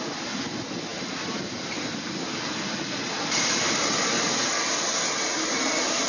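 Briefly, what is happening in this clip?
LNER A3 steam locomotive Flying Scotsman rolling slowly through a station, a low rumble of wheels and running gear.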